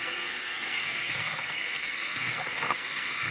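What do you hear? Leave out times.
Electric hand mixer running steadily at constant speed, its beaters creaming fresh butter in a stainless steel bowl until it turns fluffy, with a couple of light knocks of the beaters against the bowl.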